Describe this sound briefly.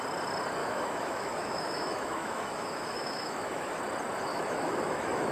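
Insects chirping in long on-and-off stretches over a steady high trill, above an even background of outdoor noise.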